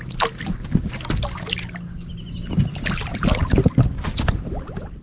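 Water splashing and sloshing against the side of a small boat as a giant snakehead is released by hand. A cluster of louder splashes comes a little after three seconds in, as the fish swims off.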